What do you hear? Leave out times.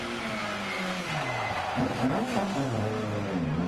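Mk2 Ford Escort rally car's engine slowing for a hairpin.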